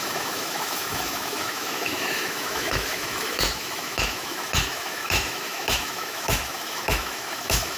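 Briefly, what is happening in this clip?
Creek water running steadily.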